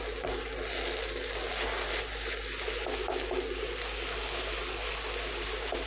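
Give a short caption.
Kimchi fried rice sizzling in a nonstick pan as a spatula stirs and turns it.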